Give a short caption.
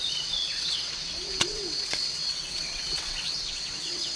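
Forest ambience: a steady, high, pulsing chorus of insects such as crickets.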